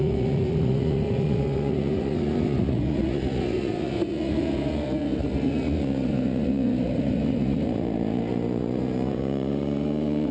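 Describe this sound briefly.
Yamaha FZR400RR's inline-four engine heard from on board.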